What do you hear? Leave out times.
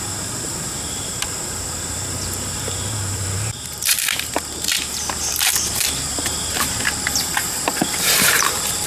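Steady, high-pitched drone of insects in forest undergrowth.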